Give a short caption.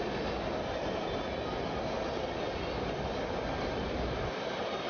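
Freight train of coal hopper cars rolling past close by: a steady rumble of steel wheels on the rails that holds level without let-up.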